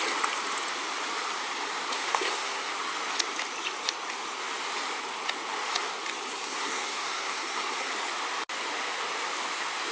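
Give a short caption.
Shallow, rocky mountain trout stream flowing: a steady rush of water over riffles, with a few brief clicks and splashes.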